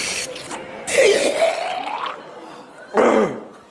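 A short hiss of gas squirted from a small canister into the mouth, followed by gurgling throat noises as the gas is swallowed, and a loud short voiced sound falling in pitch near the end.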